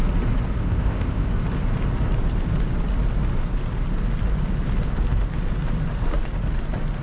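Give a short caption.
Car driving on an expressway in rain: a steady low rumble of tyres on the wet road with the hiss of rain and spray.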